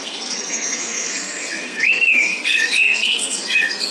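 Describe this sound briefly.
Several wild birds chirping and singing in quick, short notes.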